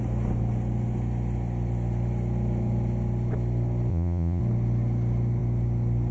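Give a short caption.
Small motorboat's engine running steadily under way, a constant low hum with even overtones.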